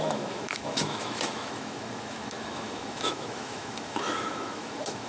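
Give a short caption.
Scattered sharp clicks and short scrapes over quiet indoor room tone: handling noise from the camera as it is held against a window.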